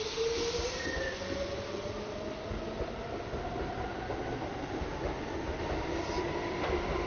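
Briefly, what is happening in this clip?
Keisei 3400 series electric train pulling away from the platform: its drive whine rises steadily in pitch as it accelerates, over the rumble and clack of the wheels.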